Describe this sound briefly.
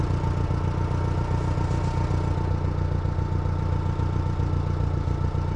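International 1256's turbocharged diesel six running steadily while it drives a New Holland flail tank spreader flinging manure.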